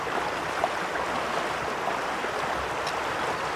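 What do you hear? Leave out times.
Shallow Gila River water running steadily over stones, with occasional small splashes as a hiker wades through it with trekking poles.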